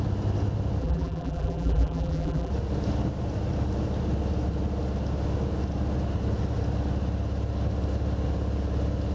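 Vintage Leyland bus engine running steadily under way, heard from inside the bus as a low, even drone; the engine note drops slightly about half a second in.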